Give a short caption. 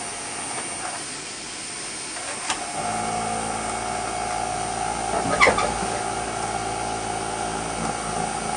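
Small electric motor running with a steady hum and whine.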